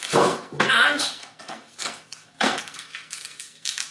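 Thin plastic packaging crinkling and rustling as a bag of breaded chicken bites and a sauce sachet are handled, with a brief voice-like sound in the first second or so.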